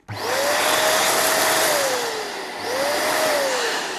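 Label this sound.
balloon inflator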